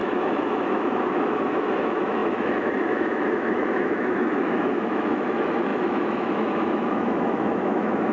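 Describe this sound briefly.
AV-8B+ Harrier II's Pegasus turbofan running steadily and loudly as the jet hovers on its downward-vectored nozzles.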